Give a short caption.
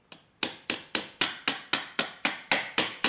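Flat-tip body hammer tapping a dent out of a thin, soft-metal front-end trim piece from a 1981 Chevy C10, laid on a soft wood block. A few light taps.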